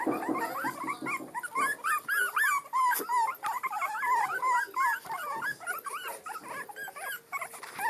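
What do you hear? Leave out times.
A litter of young puppies whimpering and squeaking.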